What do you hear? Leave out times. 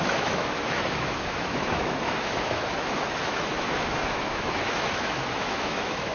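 Choppy sea and breaking waves, a steady rushing and splashing of water as a motor yacht's hull pushes through the chop and throws spray.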